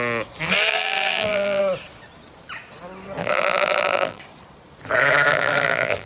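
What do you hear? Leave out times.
Zwartbles sheep bleating at the gate.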